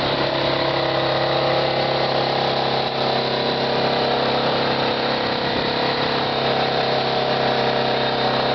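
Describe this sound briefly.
ATV engine running steadily, its pitch holding level.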